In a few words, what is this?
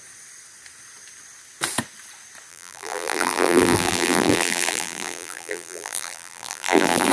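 water splashing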